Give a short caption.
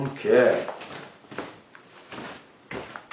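Handheld gas torch burning with a steady hiss and a held tone as its flame is swept over wet epoxy to pop the air bubbles.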